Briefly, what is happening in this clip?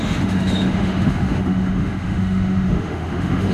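HBXG crawler bulldozer's diesel engine running under load with a steady note as the blade pushes dirt.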